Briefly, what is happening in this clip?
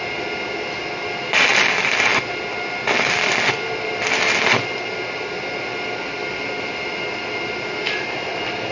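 Stick (arc) welding: the electrode strikes an arc in short crackling, sizzling bursts, three brief ones close together.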